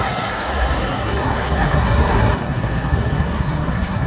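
Semi-truck driving, heard from inside the cab: steady engine and road noise with a low rumble. The sound changes abruptly about two and a half seconds in.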